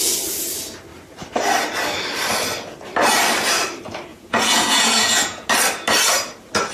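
Diced bell pepper being scraped off a cutting board onto a paper plate: several rasping scrapes, each about a second long, with short pauses between them.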